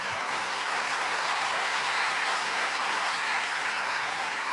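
Audience applauding, strong throughout and easing off near the end.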